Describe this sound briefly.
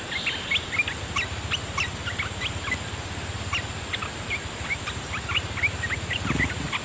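Olive-winged bulbuls chattering.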